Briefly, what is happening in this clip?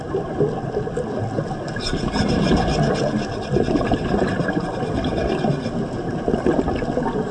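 Scuba diver breathing through a regulator underwater: a steady low rumble.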